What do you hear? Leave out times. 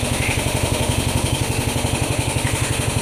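An engine running steadily at an even speed, with a fast, regular chugging pulse.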